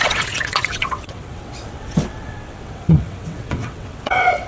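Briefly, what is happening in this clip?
Hands washing spring onions in a stainless steel bowl of water: water splashing and sloshing in short bursts.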